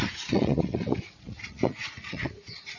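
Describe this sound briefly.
Indistinct talking from people close by, in short broken bursts.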